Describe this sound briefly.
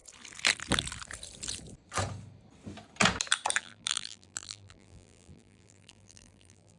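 Food-preparation handling sounds: scattered knocks and clicks as food is handled on a board and grill.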